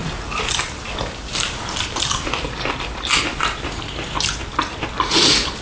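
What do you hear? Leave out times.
Biting and chewing sushi, heard as irregular short clicks and smacks of the mouth and food.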